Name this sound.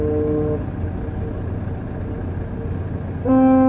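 ship horn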